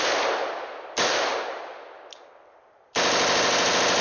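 M16-pattern rifle firing on full automatic: two short bursts about a second apart, each ringing off through the trees, then a long continuous burst starting about three seconds in and still going at the end.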